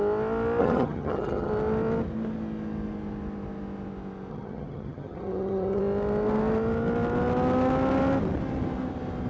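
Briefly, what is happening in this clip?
Honda CBR650F's 649cc inline-four engine heard on board while riding.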